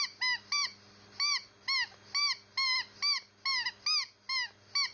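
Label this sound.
squeaky toy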